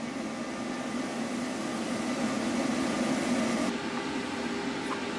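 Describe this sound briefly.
Shielding gas hissing steadily through a welding regulator and flowmeter while its flow knob is adjusted.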